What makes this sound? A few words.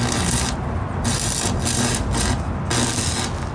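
welding arc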